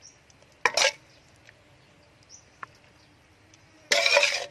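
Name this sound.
spatula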